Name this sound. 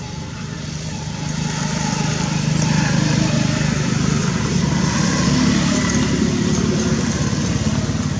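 motorcycle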